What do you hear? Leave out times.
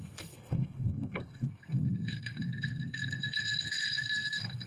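A drinking glass clinking and ringing as it is handled.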